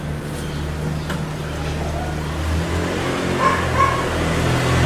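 A low engine hum, like a vehicle running close by, that shifts in pitch and grows slightly louder toward the end, with two short high chirps about midway.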